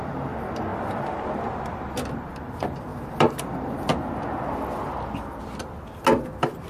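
Scattered clicks and knocks of a hand tool and engine-bay parts as the serpentine belt is worked off its pulleys by hand, over a steady background noise. About seven sharp knocks, the loudest about three and six seconds in.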